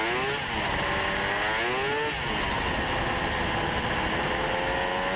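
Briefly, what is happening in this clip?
Ski-Doo Mach Z snowmobile's home-ported two-stroke engine under way, heard from the seat: the revs climb and drop again and again as the throttle is opened and eased off.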